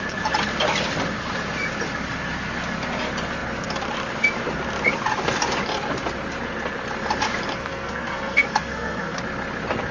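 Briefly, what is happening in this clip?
Car engine running, heard from inside the cabin, as the car drives over a rough sandy forest track, with many short knocks and rattles from the bumps.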